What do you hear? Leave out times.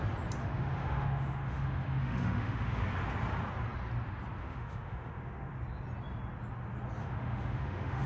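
Steady low engine hum with a traffic-like rumble, and a few faint light clicks.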